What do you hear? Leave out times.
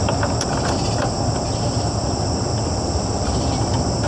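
Steady high-pitched chorus of insects, likely crickets.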